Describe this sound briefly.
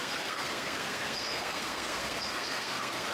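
Steady rain falling, an even hiss, with scattered short high-pitched ticks over it.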